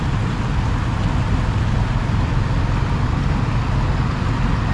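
A steady low rumble with a faint hiss over it, unchanging throughout.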